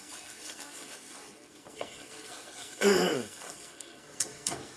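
Wire whisk stirring a cream sauce in a stainless skillet, a soft steady swishing. About three seconds in, a man loudly clears his throat, and near the end there are two sharp taps of the whisk on the pan.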